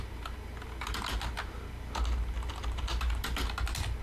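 Computer keyboard typing: short runs of key clicks with brief pauses between them, over a low steady hum.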